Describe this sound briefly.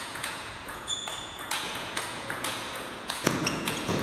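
Table tennis rallies: a plastic table tennis ball clicking back and forth off rackets and table in quick exchanges, in several bursts with short pauses between points. Short high squeaks, from the players' shoes on the hall floor, come in among the strikes.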